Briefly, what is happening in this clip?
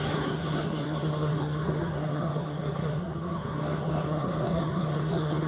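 Motorcycle engine running steadily at an even cruising speed while riding.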